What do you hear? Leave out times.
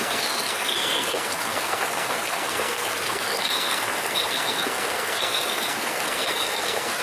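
Small, shallow mountain stream rippling and splashing over stones, a steady rush of water. A wild bird calls in the background with high notes.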